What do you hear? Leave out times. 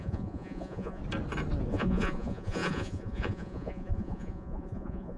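Water lapping against a small boat.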